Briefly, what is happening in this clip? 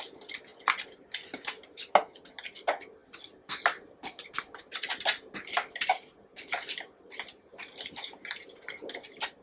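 Fork stirring and scraping through a dry flour-and-cornmeal breading mix in a bowl, blending in the seasoning: a faint, irregular run of short scratchy strokes.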